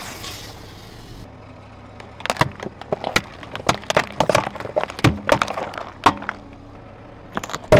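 A car tyre crushing objects on asphalt: a hiss fading out over the first second and a half, like spray escaping from a crushed aerosol can, then a long series of sharp cracks and pops as the tyre rolls over a row of small gel jars, and another cluster of cracks near the end.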